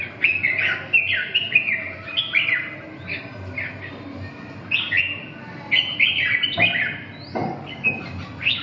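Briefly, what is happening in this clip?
Caged red-whiskered bulbuls singing, a quick, near-continuous run of short, sweeping whistled phrases.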